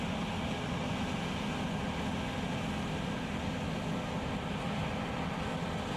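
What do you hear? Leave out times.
John Deere S660 combine harvesting soybeans: a steady drone of the engine and the threshing machinery running under load.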